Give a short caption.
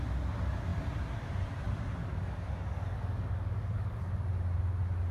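Steady low rumble of outdoor background noise.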